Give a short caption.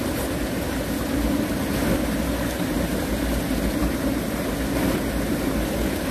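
Shallow mountain stream running over rocks, a steady rushing of water.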